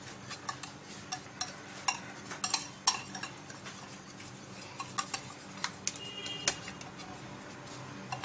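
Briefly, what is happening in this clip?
Metal wire whisk stirring thick semolina and yogurt batter in a glass bowl.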